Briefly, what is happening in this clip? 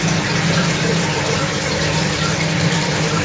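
Aquarium pump and filter running: a steady low hum under trickling, bubbling water.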